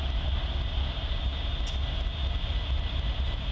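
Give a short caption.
Steady low rumble of a stopped diesel locomotive idling, with a steady high-pitched drone above it.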